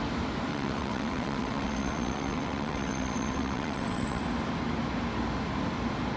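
Steady low rumble and hiss of railway station ambience at the end of a platform, with a faint high whine for about two seconds midway.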